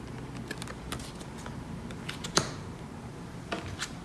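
Tarot cards being handled and turned: scattered light clicks and taps of card stock, with one sharper snap about two and a half seconds in and a couple more taps near the end.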